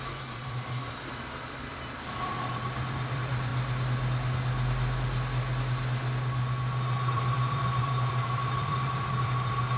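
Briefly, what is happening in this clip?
Manual metal lathe running, with a steady low hum from its motor and drive and a steady high whine as the tool turns a steel part in a four-jaw chuck. The sound changes level a few times.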